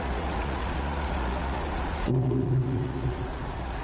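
Steady loud noise with a low hum that cuts off suddenly about two seconds in, followed by a man's voice holding a low, steady tone.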